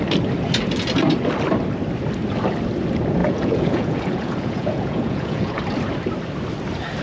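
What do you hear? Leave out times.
Wind on the microphone and water lapping against a small boat's hull on the drift.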